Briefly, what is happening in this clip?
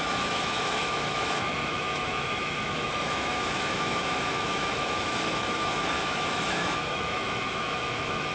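A few light clicks of metal parts being handled.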